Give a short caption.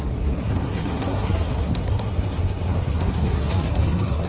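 A pair of Class 37 diesel locomotives with English Electric V12 engines, working under power as they move past the platform.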